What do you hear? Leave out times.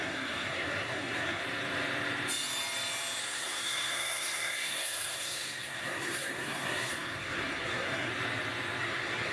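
Table saw running and cutting through small wooden blocks, the blade's note rising into a harsher, brighter rasp during each of several cuts.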